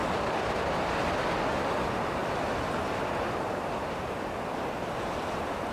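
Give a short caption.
Ocean surf.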